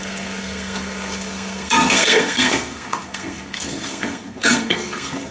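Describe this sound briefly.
Steel spoon stirring and scraping masala in an aluminium pressure cooker, with irregular clinks against the pot, over a steady sizzle of frying.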